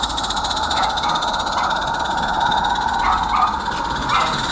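16mm-scale live-steam garden railway locomotive running past with its carriages, chuffing in a fast even beat over a steady hiss of steam.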